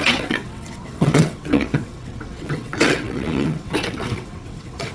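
Handling clatter on a tabletop: plastic revolver magazines, a metal pellet tin and a small carved wooden box being moved and set down, including the box's lid being shut. Several sharp knocks and clicks come at uneven intervals, with some scraping between them.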